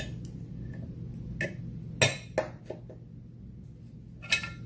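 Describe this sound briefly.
Sharp metallic clicks and clinks from a Mul-T-Lock cylinder, its picking tools and a small lock vise being handled. They come in scattered clusters.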